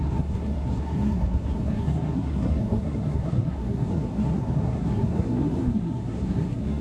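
Boeing 777-300ER cabin noise while taxiing: a steady low rumble from the GE90 engines, with a steady whine over it. About five seconds in, one whine tone slides down in pitch.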